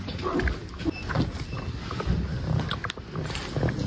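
Handling noise from a phone microphone being carried: rustling and rubbing against clothing and a bag, with irregular small knocks and clicks.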